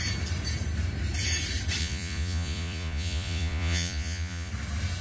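Covered hopper cars of a CSX freight train rolling past: a steady low rumble with a high hiss that swells and fades about every second.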